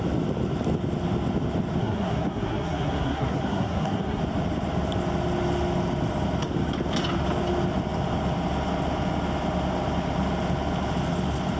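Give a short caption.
Daewoo Solar 55VP midi excavator's diesel engine running steadily while the upper structure swings round on its tracks.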